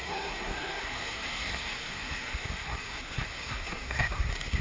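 Wind buffeting the microphone and sea water rushing along a sailboat's hull in a rough sea, the gusty low rumble growing stronger toward the end.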